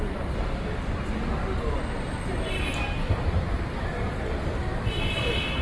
Zhongxiao Fuxing Station - Soundwalk
Zhongxiao Fuxing Station, In the process of moving escalator, Sony PCM D50 + Soundman OKM II